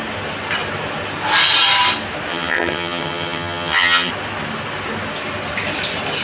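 Kitchen utensil sounds while thick custard is poured over fried vermicelli: a half-second scrape about one and a half seconds in, then two sharp clinks about a second apart.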